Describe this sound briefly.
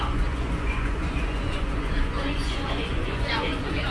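Inside a NAW trolleybus under way.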